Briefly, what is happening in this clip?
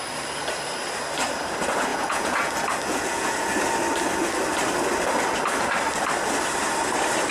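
Toronto TTC Flexity Outlook streetcar rolling past, its steel wheels clacking on the track with many sharp clicks. It grows steadily louder as it comes by.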